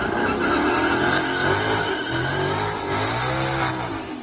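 Burnout by a twin-turbocharged 2019 Ford Mustang GT's Coyote 5.0 V8 through a Corsa Xtreme exhaust: the engine revs up and down repeatedly while the rear tires spin and smoke. The engine drops off about four seconds in.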